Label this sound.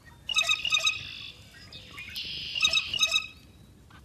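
songbird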